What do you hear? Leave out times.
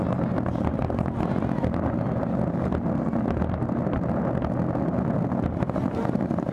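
Fireworks finale barrage: a continuous rumble of many overlapping bangs and crackles with no let-up.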